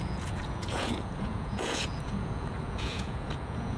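Steady low outdoor background rumble, with two short hissy noises about one and two seconds in.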